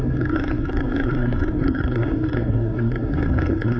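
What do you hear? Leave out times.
Steady, loud flight-deck noise of a Boeing 737 in descent: a continuous rush of air over the airframe with a deep drone underneath, without distinct events.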